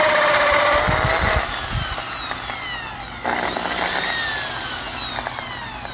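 Electric drill spinning a wooden dowel that is shaved round by old jigsaw blades set in a wooden block: a steady whine with scraping, and a few low knocks, until about one and a half seconds in, then the drill winds down with falling pitch. About three and a half seconds in it is triggered again briefly and winds down once more.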